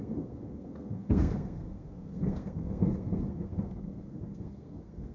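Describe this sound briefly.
A thunderclap.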